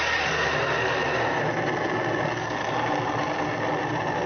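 Water from a garden hose's pistol-grip spray nozzle rushing into a FloTool 6-gallon plastic water can through its fill opening as the can fills. The sound is a loud, steady rush that starts as the nozzle is opened.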